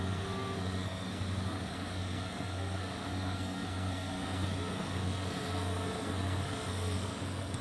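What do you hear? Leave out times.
Kubota DC-70 combine harvester's diesel engine running steadily under load, a low hum with a regular throb, as the machine crawls and cuts through soft, sticky paddy mud.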